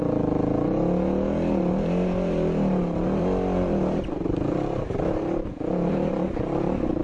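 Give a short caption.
Dual-sport motorcycle engine running while riding.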